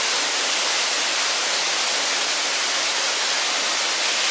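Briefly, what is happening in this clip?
Waterfall in full flow after rain, pouring through a rock arch into a cave pool: a loud, steady rush of falling water.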